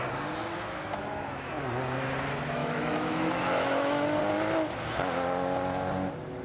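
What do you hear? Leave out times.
Turbocharged rally car engine accelerating hard through the gears, its note rising and dropping back with each shift, over several runs that cut abruptly from one to the next.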